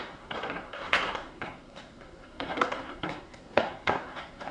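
Irregular plastic clicks and knocks from handling an HP Envy Photo 7155 printer while a cord is fitted into the port at its back.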